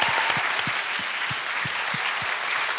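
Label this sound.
audience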